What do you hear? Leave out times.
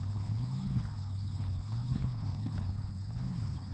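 Footsteps on an asphalt path, heard as scattered short knocks, over a steady high chirring of insects in the grass.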